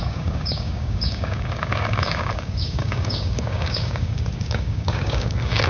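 A bird calling: a run of short, high chirps, each falling in pitch, about two a second, over a steady low rumble. Some rustling and clicks come near the end.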